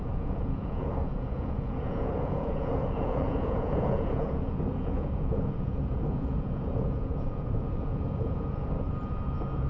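Running noise of a JR 681-series limited-express electric train at speed, heard inside a motor car: a steady loud rumble of wheels on rail. A faint high steady whine joins in near the end.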